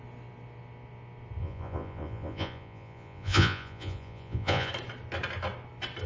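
A metal combination square being handled on a sheet of thin sheet metal: a sharp clank about three and a half seconds in as it is set down, then several light clicks and scrapes as it is shifted along the edge.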